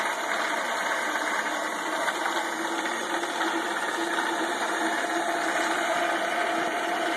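Homemade ball mill running with its star-roller drum attached: a steady machine hum with a constant tone as the drum turns.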